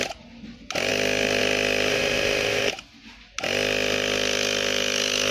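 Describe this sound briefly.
12-volt mini air compressor running and being switched on and off at its rocker switch.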